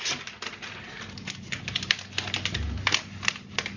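Thin protective plastic film crinkling and crackling as it is peeled off an iMac's aluminium back, a run of irregular sharp clicks.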